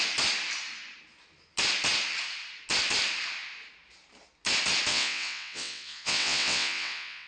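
A semi-automatic rifle fired in quick strings of two to four shots, about seventeen sharp cracks in all, each with a short echo under the range roof. The empty casings are thrown into a mesh brass catcher clipped to the rifle.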